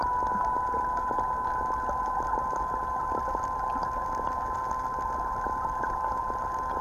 Inkūnai, Lithuania, singing spring
Cold clear water spring. When you put a hydrophone in it, you hear strange singing sound
11 August, ~13:00